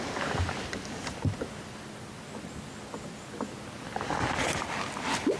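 Topwater plug being twitched on the pond surface in the 'chap-chap' style: a small splash at the start, a pause with the lure at rest, then a run of short, light surface splashes near the end.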